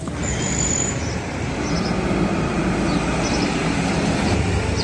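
Steady street traffic rumble and hiss, with a few short, faint high chirps scattered through it.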